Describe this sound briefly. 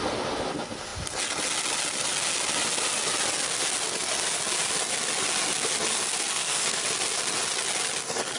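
IM4110 5 Minute Safari ground fountain firework spraying sparks with a continuous loud hiss.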